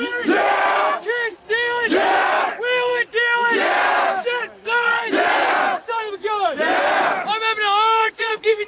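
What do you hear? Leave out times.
A football team in a huddle chanting and shouting together.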